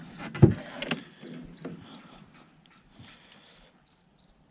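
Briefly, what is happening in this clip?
Water sloshing and splashing around a kayak while a caught fish is handled, with knocks against the hull.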